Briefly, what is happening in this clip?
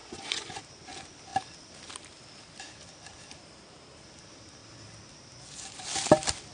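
Machete chopping and knocking into green wood logs: a string of irregular sharp chops.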